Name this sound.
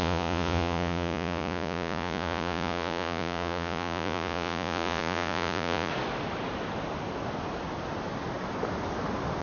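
ocean waves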